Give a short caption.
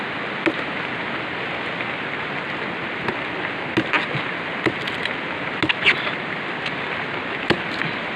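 Blade chopping through a sugar palm's (aren) flower stalk, about nine sharp, irregularly spaced chops, to sever it for sap tapping. A steady hiss runs underneath.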